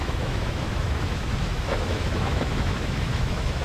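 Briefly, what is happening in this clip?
Lava flowing down an open channel: a steady low rumble with crackling and short hissing surges.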